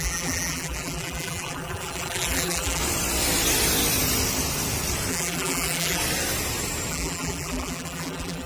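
Steady traffic noise on an elevated highway, vehicles and motorbikes passing, mixed with wind on the microphone.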